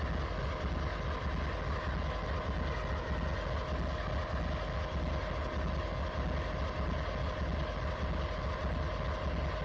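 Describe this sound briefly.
Norfolk Southern GE AC44C6M diesel locomotive idling at a standstill.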